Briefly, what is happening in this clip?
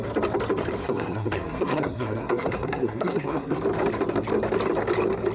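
A PVC pipe churning water in a plastic jar, giving a fast, steady run of knocks and rattles with swishing: calcium nitrate being stirred into water to make a cocopeat buffering solution.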